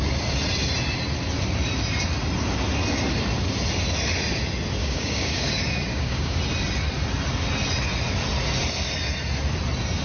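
Double-stack intermodal well cars rolling past close by: a steady heavy rumble of steel wheels on the rails, with short faint high wheel squeals every second or two.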